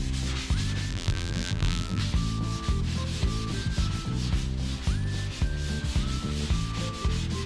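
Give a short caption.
Melamine sponge scrubbing the enamel of an old cast-iron bathtub: continuous rubbing strokes.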